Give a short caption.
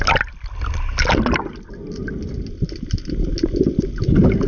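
Muffled underwater water noise, the uneven low wash of water moving around a camera housing as a freediver swims.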